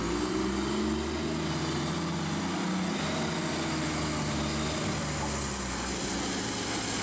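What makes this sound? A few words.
garbage truck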